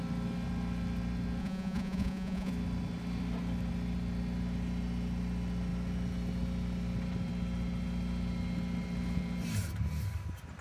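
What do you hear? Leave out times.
Engine of a truck-mounted homemade log splitter running steadily.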